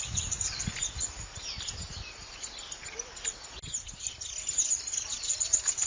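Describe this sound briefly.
Red-necked tanager (saíra militar) singing: a continuous run of rapid, thin, high-pitched twittering notes.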